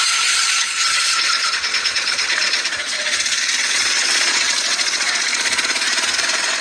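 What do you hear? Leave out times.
Loud airliner cabin noise in flight.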